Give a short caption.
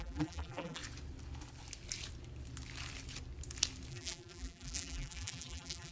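Thick white slime being kneaded, pressed and pulled apart by hand: irregular sticky crackles, small pops and tearing sounds, with sharper snaps now and then.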